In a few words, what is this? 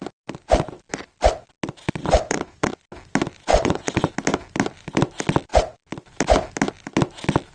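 knocking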